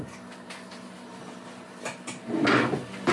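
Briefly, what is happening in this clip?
Knocks and clatter of dishes being put away in a kitchen.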